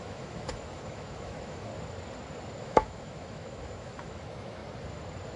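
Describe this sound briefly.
A handful of sharp, irregular knocks.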